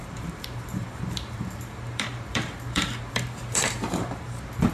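Irregular sharp clicks and taps, about ten of them, some louder, as a paintbrush and small digging tools knock against the plastic tray of a chocolate dinosaur-fossil excavation kit while the cocoa powder is brushed away.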